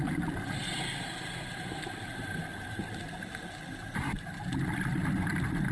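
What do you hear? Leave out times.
Scuba breathing through a regulator, heard underwater.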